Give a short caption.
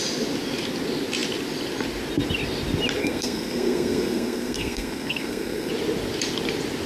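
A driver striking a golf ball off the tee.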